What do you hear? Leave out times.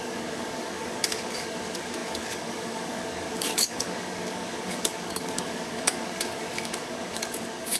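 Metal clinks and taps as steel pieces are set down and knocked on a small steel bench anvil.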